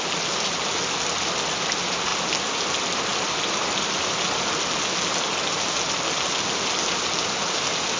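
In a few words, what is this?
rain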